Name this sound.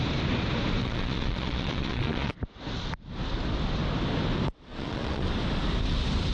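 rapids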